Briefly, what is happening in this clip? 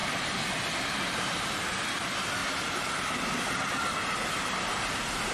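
Container freight train wagons rolling past close by: a steady, loud rush of steel wheels on the rails, with faint high tones wavering over it.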